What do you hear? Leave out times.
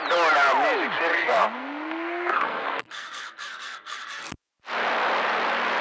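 CB radio receiver on channel 28 (27.285 MHz) picking up skip.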